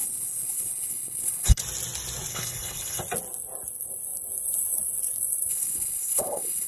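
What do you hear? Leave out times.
Steak and chicken cubes sizzling on a flat-top electric griddle, a steady hiss, while a metal spatula and tongs click and scrape against the griddle surface with a few sharper knocks.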